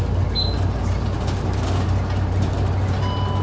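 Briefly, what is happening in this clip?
Hyundai Super Aero City city bus pulling away and accelerating, its engine running under load as heard from inside the cabin.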